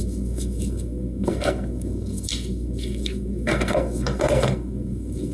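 Rough stones clicking against one another as they are picked by hand out of a box of rocks: a few short, light knocks spread out over the seconds, over a faint steady hum.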